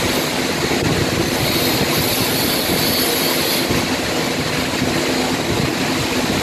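Steady background drone: a low, even hum with faint steady tones under a constant hiss.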